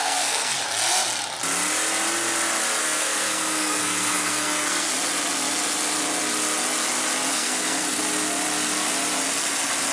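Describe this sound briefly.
Lifted Ford F250 mega mud truck's big-block engine revving hard, the pitch rising and falling again and again.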